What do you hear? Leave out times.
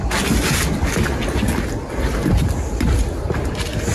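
Footsteps walking at a steady pace along an unpaved alley of packed earth and stone, with voices in the background.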